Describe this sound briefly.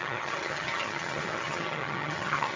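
Bathroom tap running steadily into a sink as cleanser is rinsed off the face with the water.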